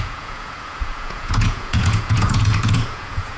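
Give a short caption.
Computer keyboard typing and mouse clicks.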